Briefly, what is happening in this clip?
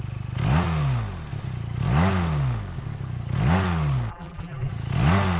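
QJMOTOR SRK 400's parallel-twin engine.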